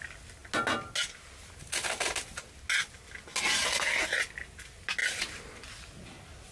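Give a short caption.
Metal spoons clinking and scraping against cast-iron pans and metal plates as rice and whole chickens are served, in a long run of irregular clinks and scrapes, some ringing briefly.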